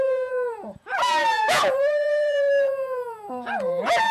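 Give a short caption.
Small white curly-coated dog howling.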